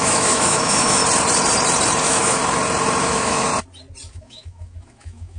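A steady mechanical hum with a hiss that cuts off suddenly about three and a half seconds in, leaving only faint low bumps.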